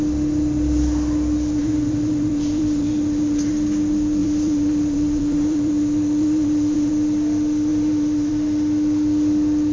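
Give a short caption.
Steady, even hum of an aerial cableway's drive machinery in the station while the red-and-white Wengen cabin slows and pulls in to dock.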